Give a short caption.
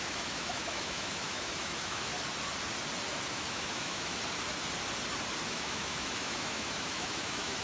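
Waterfall of many streams pouring down a cliff face into a rocky plunge pool, a steady, unbroken rush of falling water.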